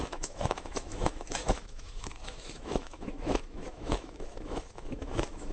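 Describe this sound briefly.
Shaved ice being eaten with a metal spoon close to the microphone: dense crunching and crackling as it is scooped, bitten and chewed.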